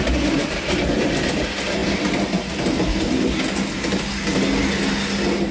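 Bachmann Rheneas model locomotive running on model railway track, pulling a short train of wagons: a steady small-motor whirr with a quick patter of wheel clicks. It cuts off just before the end.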